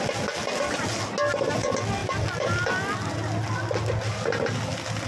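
Egg frying and sizzling in a hot wok, with a metal wok ladle scraping and clacking against the pan as it is stirred.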